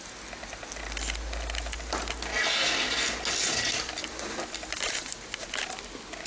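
Rabbits chewing and pulling at Welsh meadow hay: quick, irregular crunching and crackling of dry hay stalks, with a louder stretch of rustling hay about two and a half seconds in.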